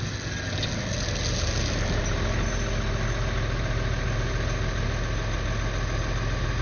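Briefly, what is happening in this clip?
Claas Axion tractor engine working in the field while discing, growing steadily louder as it comes closer.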